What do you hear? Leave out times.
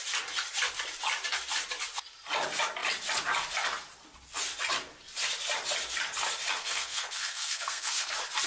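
Hand saw rasping through soft, wet stone in fast back-and-forth strokes, cutting out a block for a stone stove.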